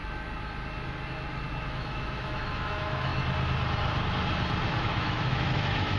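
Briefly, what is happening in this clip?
Canadian Pacific freight train led by two diesel locomotives approaching and passing, with the horn sounding as it nears.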